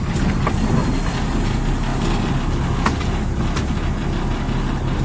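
Diesel locomotive BB 71008 running along the line, heard from on board: a steady engine drone with rail running noise and a few faint clicks.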